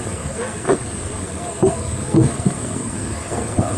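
A few short, faint knocks, the loudest about two and a half seconds in, over a quiet outdoor background with a steady high thin whine.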